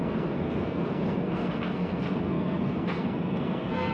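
Steady, loud rushing noise with a low hum underneath, a few faint clicks, and a brief pitched squeak near the end.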